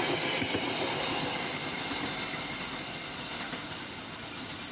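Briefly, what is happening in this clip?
Diesel-electric locomotive passing close by.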